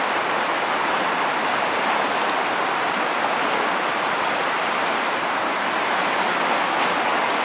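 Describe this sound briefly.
River water flowing and rippling over a rocky bed, a steady rushing sound.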